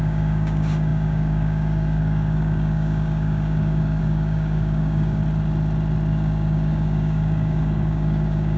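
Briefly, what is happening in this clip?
An engine idling steadily, a constant low hum with a few faint clicks over it.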